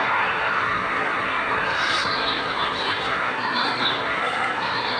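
Steady outdoor background hiss with a few faint, short, high bird chirps about four seconds in.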